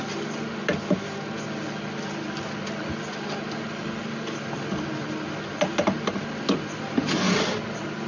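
Hand brush sweeping wood shavings off a metal wood-lathe bed: a few sharp knocks of the brush against the metal about half a second in and again around five and a half to six and a half seconds in, then a short brushing swish near the end, over a steady machine hum.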